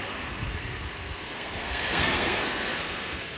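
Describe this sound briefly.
Small waves breaking and washing up a sandy shore.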